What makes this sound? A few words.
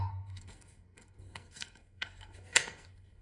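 toy blaster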